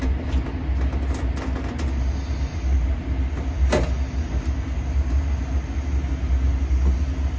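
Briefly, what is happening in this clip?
A steady low rumble with a thin stream of tap water running into a stainless steel sink.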